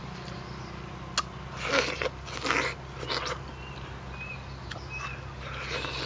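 Ripe mango being peeled by hand and bitten into: a few short bursts of peeling and biting between about one and a half and three and a half seconds in, with scattered small clicks.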